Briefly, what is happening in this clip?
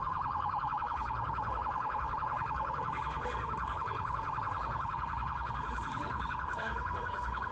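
Police car siren sounding steadily in a very fast warble, over a low background rumble.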